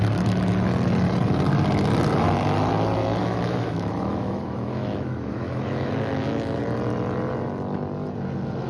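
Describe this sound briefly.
Several racing lawn tractor engines running together, their pitch rising and falling as they rev and ease off through the turns of the dirt track.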